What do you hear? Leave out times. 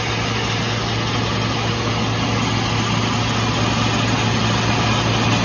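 Wheatheart grain auger running with a steady hum while seed, likely linseed, pours from its spout into a seed truck's bin, adding an even rushing hiss.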